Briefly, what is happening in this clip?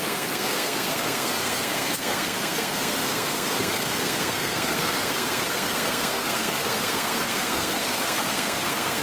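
Steady, loud rush of flowing water from a stream.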